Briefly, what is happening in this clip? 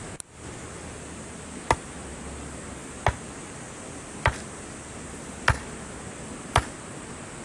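Hatchet splitting a piece of firewood on a wooden chopping block: a series of sharp chopping strikes, two softer ones first.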